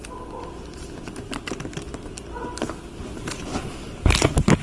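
Typing on a MacBook Pro laptop keyboard: scattered soft key clicks. Near the end comes a short burst of louder rustling and knocks as a load of clothes is handled.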